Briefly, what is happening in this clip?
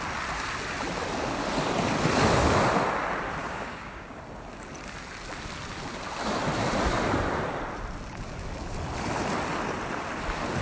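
Lake waves breaking and washing up a pebble beach.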